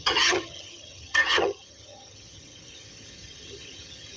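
A spatula scrapes through a pan of frying mutton boti twice, two short scrapes about a second apart, over a steady low sizzle.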